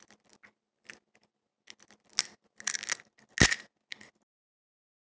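Eggshell clicking and crackling under fingers: scattered small clicks, a denser crunchy stretch about two seconds in, and one sharp crack, the loudest sound, a little over three seconds in, with the last ticks about four seconds in.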